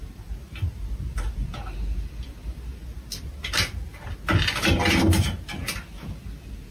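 A cat climbing a bunk-bed ladder: scattered light clicks and taps of its claws and paws on the rungs, with a louder rattling clatter of the ladder about four to five seconds in.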